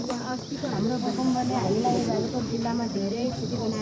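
A woman speaking in Nepali, her voice rising and falling, over a steady high-pitched hiss.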